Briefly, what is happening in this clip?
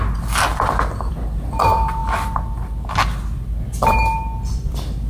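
Chopped carrot pieces dropped by the handful into a small ceramic bowl: a few knocks and clicks.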